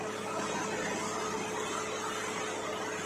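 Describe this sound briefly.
Borewell drilling rig running steadily: an even mechanical noise with a constant hum and one steady tone held throughout.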